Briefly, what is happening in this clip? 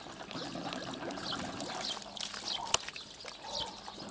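Small birds chirping with short, high, falling notes, over a faint trickle of running water from the well pump.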